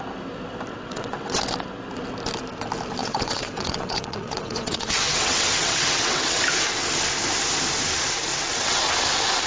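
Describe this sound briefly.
A pot of boiling water over a steady hum, broken by sharp cracks that come more and more often: an egg's shell cracking as it boils.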